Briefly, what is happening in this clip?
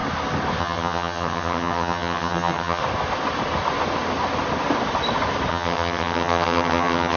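Heavy diesel earthmoving machinery running steadily under work.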